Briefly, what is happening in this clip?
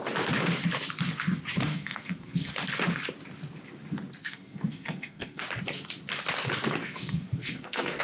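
Paper being folded and creased into paper airplanes: quick, irregular rustles and crackles of the sheets.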